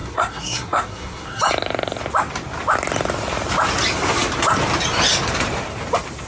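Keel-billed toucan calling: a series of short, sharp croaks about one or two a second, with a couple of longer rattling croaks in the middle.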